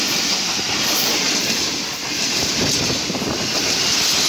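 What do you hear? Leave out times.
Pakistan Railways passenger coaches passing at speed close by: a loud, steady rush and rattle of wheels on rail.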